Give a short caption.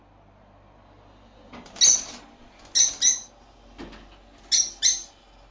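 Budgerigars giving short, harsh screeching calls, about seven of them, several in quick pairs.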